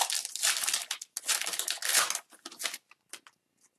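Wrapper of an Upper Deck Series 2 hockey card pack crinkling in bursts as it is pulled open and the cards slid out, for about three seconds, then only a few light clicks.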